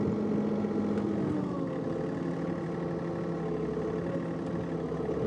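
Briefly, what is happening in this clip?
John Deere 3046R compact tractor's diesel engine running steadily while the tractor pushes snow with its loader bucket.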